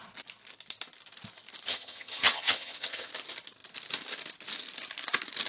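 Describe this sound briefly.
Clear plastic packaging sleeve crinkling and tearing as a paintbrush is pulled out of it and handled.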